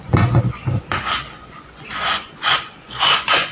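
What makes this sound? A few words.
clicks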